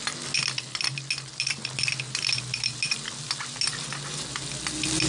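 Chicken frying in butter, ghee and oil in a kadai, sizzling with irregular sharp crackles as yogurt is stirred in with a silicone spatula.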